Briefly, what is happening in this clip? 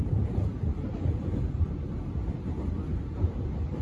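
Tobu 60000-series electric train running, heard from inside the passenger car.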